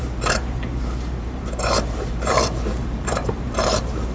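Scissors snipping through cotton collar fabric with fused interfacing, trimming away excess seam allowance. About six or seven short, crisp cuts come at irregular intervals of roughly half a second to a second.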